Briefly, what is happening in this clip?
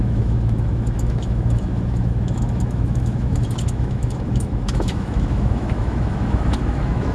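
Car engine and road noise heard from inside the cabin of a moving Ford.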